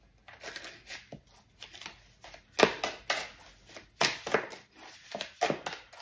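A deck of tarot cards being handled and shuffled: an irregular run of short, crisp card rustles and snaps.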